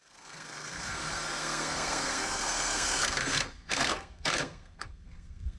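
Cordless drill driving a screw: the motor picks up speed and runs steadily for about three seconds, then gives three short bursts.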